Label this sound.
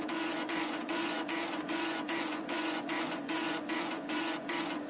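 floppy drive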